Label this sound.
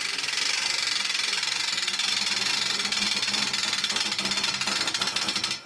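motor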